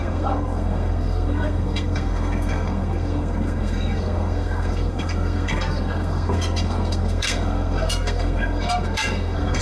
hupperdange, street festival, dishes
Washing and preparing of dishes during a local street festival.
Hupperdange, Straßenfest, Geschirr
Waschen und Vorbereiten von Geschirr während eines regionalen Straßenfestes.
Aufgenommen von Pierre Obertin währen eines Stadtfestes im Juni 2011.
Hupperdange, fête de rue, vaisselle
Lavage et préparation de vaisselle pendant une fête de rue régionale.
Enregistré par Pierre Obertin en mai 2011 au cours d’une fête en ville en juin 2011.
Project - Klangraum Our - topographic field recordings, sound objects and social ambiences